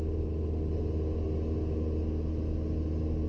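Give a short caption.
Cessna 172M Skyhawk's four-cylinder Lycoming engine and propeller running steadily in cruise flight, heard inside the cabin as a loud, even drone.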